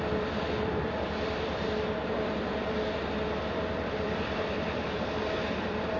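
Steady mechanical hum and rush from the machinery of a moored Invincible-class aircraft carrier, with a couple of constant tones running through it.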